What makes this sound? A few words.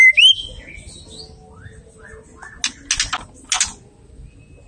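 shama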